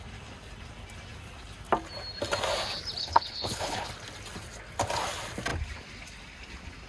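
Hands working raw lamb: seasoned chunks are mixed and then the stomach lining is handled, giving two bursts of wet handling noise. A single sharp knock comes about one and a half seconds in.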